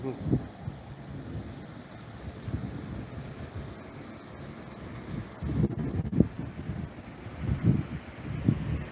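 Wind noise on the microphone, coming in irregular gusts that are loudest about five and a half and seven and a half seconds in.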